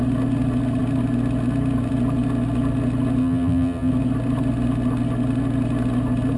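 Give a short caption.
Steady, unchanging mechanical hum of aquarium pumps, picked up underwater through the camera's waterproof housing.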